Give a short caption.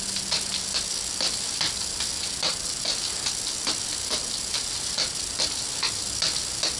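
Juggling balls landing in the hands during a three-ball windmill pattern.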